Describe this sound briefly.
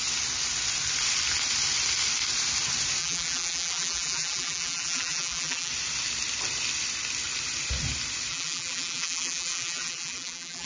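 Lamb chops searing in a hot cast-iron grill pan: a steady, high sizzle. A few clacks of metal tongs against the pan as the chops are turned.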